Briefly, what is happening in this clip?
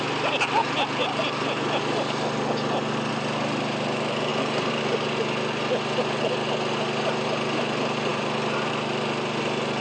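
A steady engine drone runs throughout, with voices faintly underneath.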